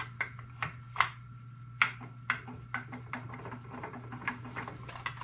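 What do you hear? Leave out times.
Scattered clicks and knocks of metal engine parts being handled as a clutch and fan housing is worked onto a small two-stroke engine.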